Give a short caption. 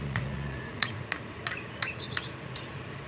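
Metal whisk and spoon clinking against a glass mixing bowl while batter is mixed and flour is added.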